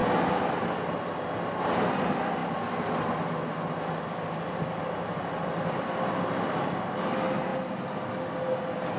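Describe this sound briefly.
Bucket truck engine running with its PTO-driven hydraulics working as the Altec AT40M boom rises, a steady running sound.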